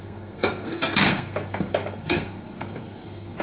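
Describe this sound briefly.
Pressure cooker lid being fitted and closed: scattered metal clinks and knocks.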